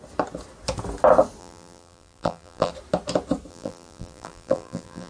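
Light, irregular clicks and knocks of a tool and hands working the screw that holds the pulley of a chainsaw's plastic recoil starter, with one louder knock about a second in and a short pause around the middle.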